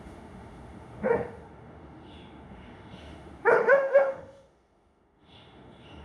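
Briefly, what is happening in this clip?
Dogs barking in rough play.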